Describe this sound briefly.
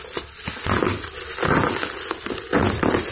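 Plastic bubble wrap crinkling and tearing as hands pull it off a parcel, in uneven rustles and crackles.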